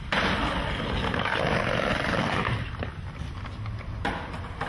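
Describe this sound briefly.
Skateboard wheels rolling on concrete in two stretches, with several sharp clacks of the board hitting the ground.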